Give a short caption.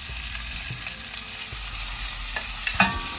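Beef short ribs searing in a very hot stainless steel pot, giving a steady sizzle.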